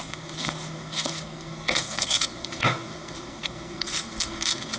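Hockey trading cards being flipped through by hand: soft scattered card rustles and flicks, with a pair of sharper clicks just before two seconds in and one louder snap near the middle.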